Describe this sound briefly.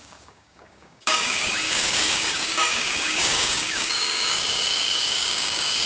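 A few light knocks.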